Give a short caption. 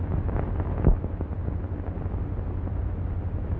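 Worn optical soundtrack of a 1930s film print.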